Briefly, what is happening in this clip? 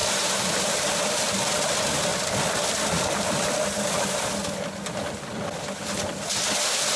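Small powered rice thresher running steadily with a constant hum.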